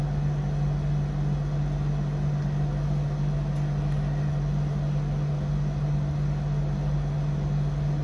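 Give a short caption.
A steady low hum on one unchanging pitch.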